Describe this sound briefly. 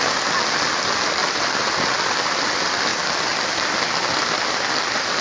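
Steady hiss of heavy monsoon rain over flowing muddy floodwater.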